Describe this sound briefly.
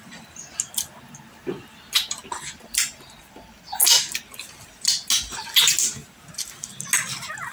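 Close-miked chewing and wet lip-smacking as fufu with slippery okro and ogbono soup is eaten by hand. Small irregular mouth clicks run throughout.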